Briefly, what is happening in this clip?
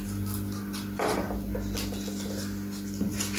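Paper-craft handling: a glue stick is rubbed on a paper flower and the flower is pressed onto card, with faint rustles and ticks.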